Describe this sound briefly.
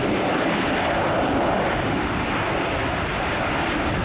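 Jet engines of an American Airlines Airbus A321 moving along the runway.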